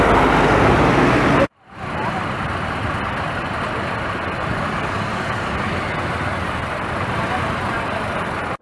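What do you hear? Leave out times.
Road traffic noise: motorcycle and truck engines running around a roadside checkpoint, with voices mixed in. It comes in several segments separated by brief drops to silence.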